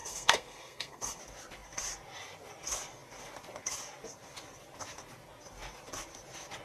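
Hands kneading and squeezing soft empanada dough in a stainless steel bowl: quiet rubbing, squishing strokes about once a second, with one sharp knock about half a second in.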